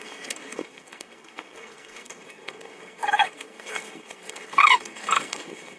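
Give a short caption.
Footsteps scuffing and tapping up uneven stone steps.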